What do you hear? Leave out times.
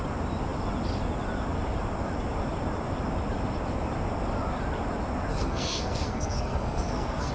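A flock of small birds chirping in short scattered clusters, several times, over a steady low background rumble.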